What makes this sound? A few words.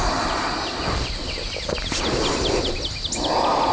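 breathing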